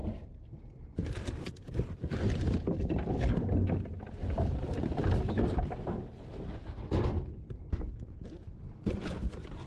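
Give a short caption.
Discarded junk being handled and rummaged through in a dumpster.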